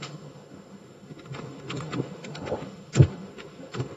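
A few scattered, faint clicks of computer keys, the loudest about three seconds in.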